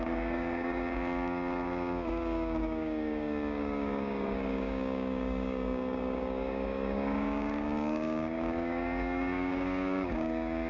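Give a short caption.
Triumph Street Triple R 675's three-cylinder engine through an aftermarket SP Engineering exhaust with wadding in its baffle, ridden hard on track.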